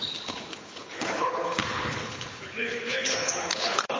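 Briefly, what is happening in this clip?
A basketball is dribbled and bounces on a hardwood gym floor, with short high-pitched sneaker squeaks and players' voices echoing in the gymnasium.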